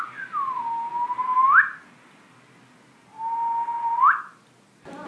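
A person whistling: a short rising note, then two long held notes, each ending in a quick upward swoop, with a pause between them.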